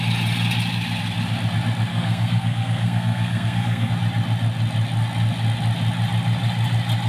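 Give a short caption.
Rice combine harvesters running at work in the paddy: a loud, deep, steady engine drone with the harvester's machinery.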